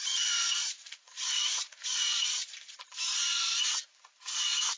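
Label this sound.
cordless drill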